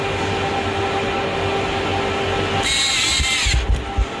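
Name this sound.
power tool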